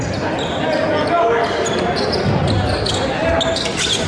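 Basketball being dribbled on a hardwood gym floor during a game, with spectators talking in the stands.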